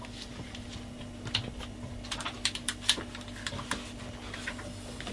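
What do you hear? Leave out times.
Clicking and tapping on a laptop keyboard, irregular and fairly light, over a faint steady hum.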